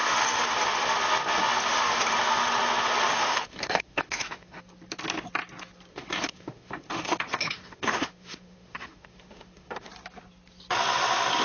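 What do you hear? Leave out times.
Chinese mini metal lathe running and cutting acetal plastic stock with a radius tool to form a bending mandrel.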